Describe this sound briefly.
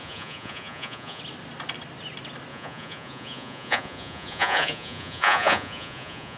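A 3/8-inch-drive ratchet with socket and extension clicking in short spells as a starter-motor mounting bolt on a Briggs & Stratton single-cylinder engine is worked loose.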